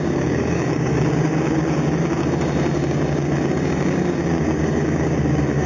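DJI F450 quadcopter's four Xaircraft brushless motors and 10-inch propellers running as it hovers, heard from the onboard camera. The pitched hum wavers through most of the stretch and settles into a steady pitch near the end.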